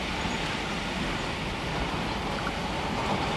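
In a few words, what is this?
electric locomotive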